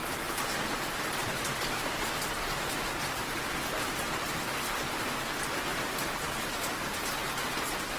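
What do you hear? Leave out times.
Steady rain: an even, unbroken hiss of falling rain with scattered sharp drop ticks.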